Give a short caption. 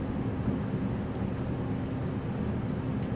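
Inside a V/Line VLocity diesel railcar under way: the steady hum of its underfloor diesel engine over wheel and rail noise.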